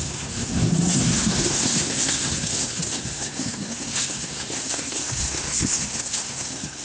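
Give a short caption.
A flock of ewes and lambs moving as a tight bunch: hooves shuffling and pattering on dry ground with rustling, over a steady high hiss.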